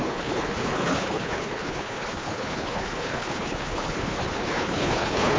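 Ocean surf washing onto a sandy beach: a steady rush of breaking waves that swells a little near the end.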